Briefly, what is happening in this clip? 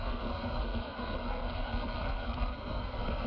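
Dog sled gliding over packed snow behind a running team: a steady rushing hiss of the runners on the snow mixed with wind on the microphone.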